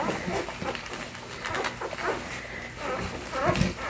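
Newborn Labrador retriever puppies, three days old, making faint scattered squeaks and grunts as they nurse, with a louder low bump near the end.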